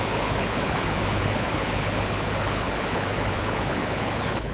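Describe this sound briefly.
Steady rushing of a flowing stream.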